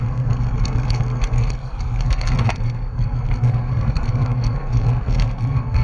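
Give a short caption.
Wind buffeting and road rumble on a camera mounted on a racing bicycle ridden at speed: a loud, steady, low rushing noise.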